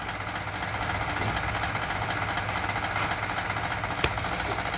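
Steady low background hum and hiss of room tone, with one faint tap a little past four seconds in.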